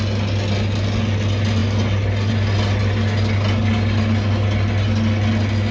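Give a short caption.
Gas-fired rotisserie chicken grill running: a steady low hum under an even rushing hiss from the burners and spit drive.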